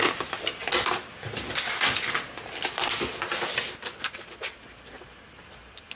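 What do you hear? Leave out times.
Paper backing being peeled off cut adhesive vinyl stuck to transfer tape, for reverse weeding.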